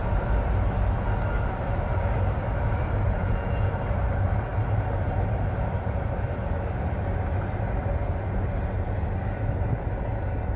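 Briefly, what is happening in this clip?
Double-stack intermodal container cars rolling past on the rails, a steady rumble of wheels and trucks.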